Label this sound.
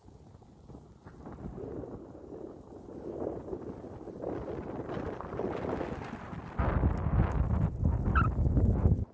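wind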